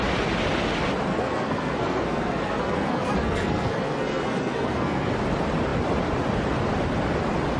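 River water rushing and splashing over rocks: a steady hiss of flowing water. A brighter hiss in the first second drops off abruptly about a second in, and the steady flow carries on.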